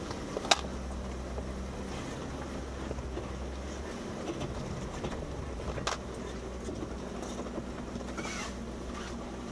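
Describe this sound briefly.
Jeep Wrangler Unlimited Rubicon engine running steadily at low speed as it crawls the trail.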